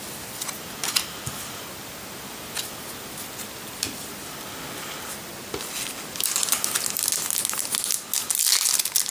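A few faint clicks as trading cards are handled. Then, from about six seconds in, a Yu-Gi-Oh! foil booster pack is crinkled and torn open, with dense rapid crackling.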